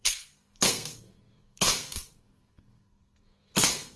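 CO2 blowback BB pistols (Beretta M92A1 and M9A3 replicas) fired with no BBs loaded: about six sharp gas pops, each with the slide snapping back, the later ones in quick pairs.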